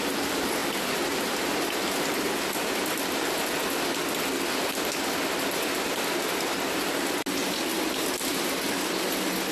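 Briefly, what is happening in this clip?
Steady rain falling.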